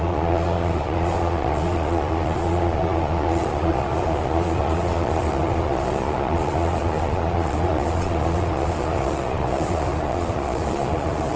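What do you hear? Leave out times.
MTR Tsuen Wan Line M-train running on the rails.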